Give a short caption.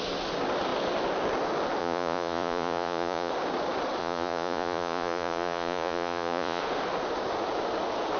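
Coastguard search-and-rescue helicopter hovering low overhead: a steady, loud rush of rotor noise and downwash buffeting the microphone.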